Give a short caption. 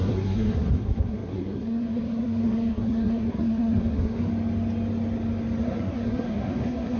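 YORK screw chiller with a variable-speed drive running: a steady machine hum with one strong held tone, and a lower hum that fades and comes back several times.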